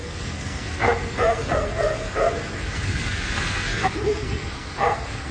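A dog barking in quick short bursts: a run of about five barks starting about half a second in, then a few more later. Under it are a steady hiss of rain and the low rumble of a car driving off.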